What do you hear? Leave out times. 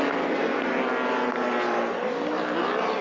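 Superbike-class endurance racing motorcycles passing one after another at high revs, each engine's pitch dropping as it goes by.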